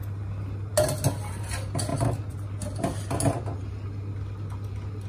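Wire-mesh skimmer clinking and scraping against a steel pot as boiled watermelon rind pieces are scooped out, a cluster of knocks between about one and three and a half seconds in.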